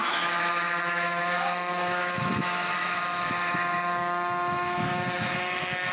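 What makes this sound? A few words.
RC airplane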